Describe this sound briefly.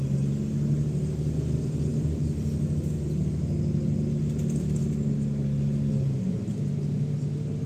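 MAZ-107 city bus's diesel engine heard from inside the cabin while under way.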